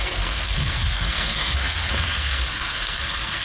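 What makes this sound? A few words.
frying food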